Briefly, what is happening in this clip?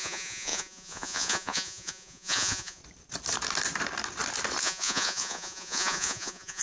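Crinkly plastic cat-treat pouch crinkling in quick bursts as a cat noses into it and a hand holds it. There are two long busy spells with a quieter middle stretch of scattered small clicks.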